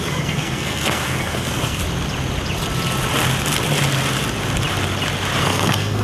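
Woven plastic sack and bunched green onions rustling and crinkling as they are pressed and packed by hand, with a sharp crackle about half a second in and another near the end. A steady low hum runs underneath and grows a little stronger near the end.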